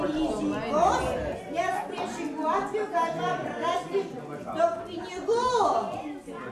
Lithuania, Sudeikiai, drunken christmas people
some drunken santa with drunken hare in drunken crowd
27 December